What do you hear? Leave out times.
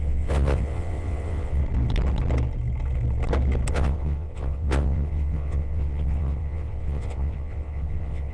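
Heavy wind and ride rumble on a camera carried on a cyclocross bike riding over rough grass, with sharp clacks and rattles now and then as the bike jolts over bumps.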